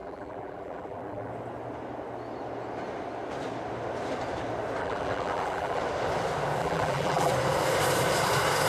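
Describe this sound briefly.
Diesel multiple unit passing by, its engine drone and its wheels clicking over the rail joints.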